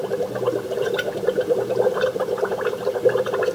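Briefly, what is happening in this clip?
Homemade EVAP smoke machine running: its hot nichrome wire bubbling in baby oil inside the metal canister, a steady crackling gurgle with a hum under it.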